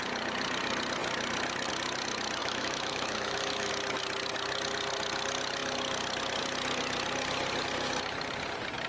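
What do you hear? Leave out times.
Vintage Fordson Standard tractor's four-cylinder side-valve petrol-paraffin engine running steadily under load, pulling a trailed plough.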